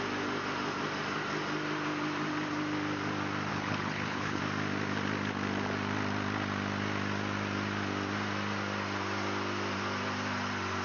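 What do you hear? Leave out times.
2006 Yamaha FZ1's 998 cc inline-four engine, breathing through an aftermarket carbon fiber exhaust, fires up and settles into a steady idle.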